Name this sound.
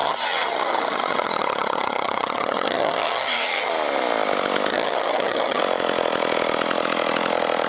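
chainsaw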